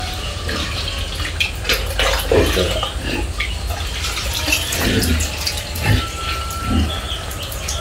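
Liquid trickling and dripping as it is poured through a funnel into a plastic bottle, over a low steady hum.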